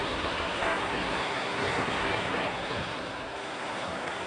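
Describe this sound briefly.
Small waves washing onto a sandy beach.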